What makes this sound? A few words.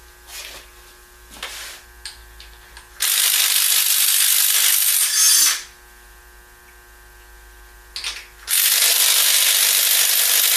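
impact wrench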